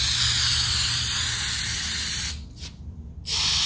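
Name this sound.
spray can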